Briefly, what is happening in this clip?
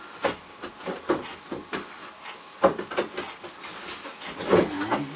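Irregular knocks and clicks as the panels of a flat-pack games table frame are pushed and fitted together by hand.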